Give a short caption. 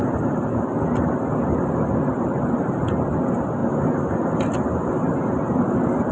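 Steady machinery background noise, even throughout.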